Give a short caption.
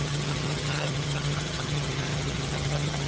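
Helicopter heard from inside the cabin in flight: the engine and rotor make a loud, steady drone with a constant low hum.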